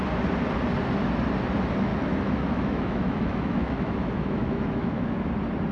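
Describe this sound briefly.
SBB passenger train departing, its coaches rolling past on the rails. The rumble grows steadily louder as the train gathers speed.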